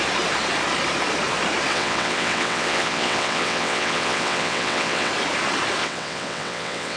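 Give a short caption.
Running water of a shallow rocky stream, a steady rushing hiss. It comes in blocks of outdoor sound that change abruptly.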